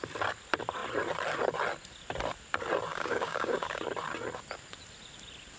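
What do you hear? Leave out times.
Chunks of fat frying in hot oil in a wok.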